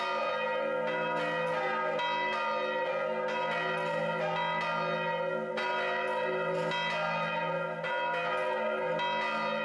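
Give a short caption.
Three swinging bronze church bells, tuned to D-sharp, A-sharp and B, ringing together in full swing: a steady, loud stream of overlapping clapper strikes.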